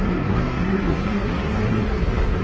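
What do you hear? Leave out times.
Motorbike engine running steadily at an even pace, with a constant low hum under road and wind noise.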